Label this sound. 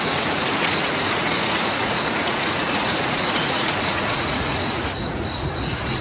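cricket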